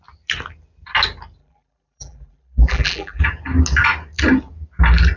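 Close-up chewing of food: crisp, wet crunching bites, a couple of separate ones at first, then a dense run of chewing from about two and a half seconds in.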